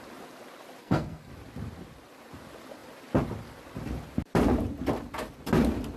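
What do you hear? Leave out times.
Repeated blows of a hand tool striking.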